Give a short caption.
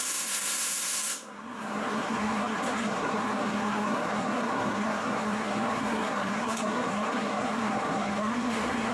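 Arc welding with a Hobart welder.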